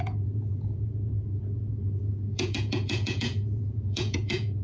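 Metal teaspoon clinking against a ceramic bowl: a quick run of about seven clinks around the middle, then two more near the end, over a faint steady hum.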